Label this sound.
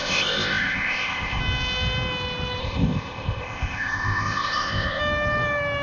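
model airplane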